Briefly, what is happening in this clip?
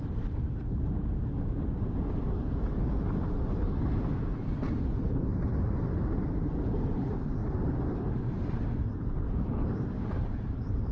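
Roller coaster ride heard from the train: heavy wind buffeting the microphone over the rumble of the Lightning Rod train's wheels on its steel-topped track, with sharp clacks now and then.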